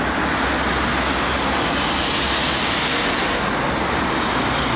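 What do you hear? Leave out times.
Steady traffic noise mixed with heavy diesel engines running.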